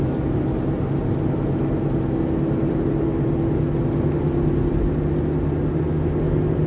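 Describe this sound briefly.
Car cruising on an asphalt road, heard from inside the cabin: steady engine hum and road rumble, the engine note drifting slightly up and down with speed.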